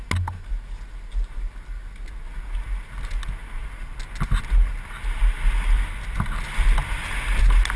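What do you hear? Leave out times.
Mountain bike rolling fast down a dirt forest trail: tyres on dirt and leaves, the bike rattling and knocking over bumps, with heavy wind rumble on the microphone. Sharp knocks stand out a few times.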